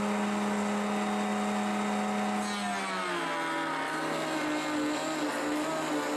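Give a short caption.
Router in a router table with a rail-and-stile bit switched on, quickly winding up to a steady high whine.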